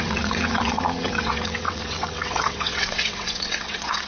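Freshly deep-fried chicken karaage crackling faintly as it drains on paper towel: many small, irregular pops and ticks over a faint steady hum.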